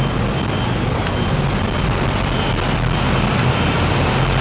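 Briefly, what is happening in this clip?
Steady low rumble of bus engines and road traffic.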